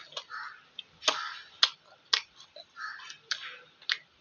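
A person chewing a mouthful of porotta and prawn fry close to the microphone, with sharp, irregular wet mouth clicks and lip smacks every half second or so.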